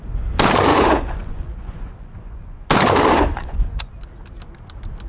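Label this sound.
shotgun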